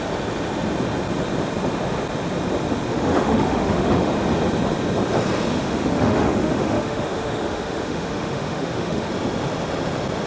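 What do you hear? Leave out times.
Wind rushing over a helmet-mounted microphone on a moving motorcycle, a steady noisy roar with the bike's running and tyre noise underneath, swelling louder several times.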